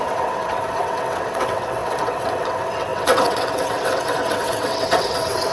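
Drill motor running steadily with a hum. About two and a half seconds in, the bit cuts into metal with a loud, pulsing high squeal that lasts about two seconds.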